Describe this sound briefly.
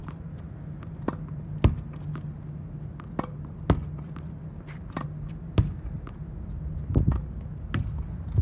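Tennis ball rallied against a practice backboard on a hard court: a steady run of sharp pops from the racket striking the ball.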